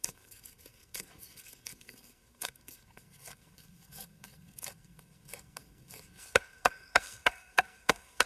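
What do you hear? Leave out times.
A knife being batoned through a green hazelnut stick on a stump.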